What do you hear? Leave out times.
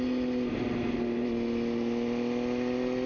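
Triumph Tiger 800's three-cylinder engine running through a Leo Vince aftermarket exhaust under steady cruising throttle.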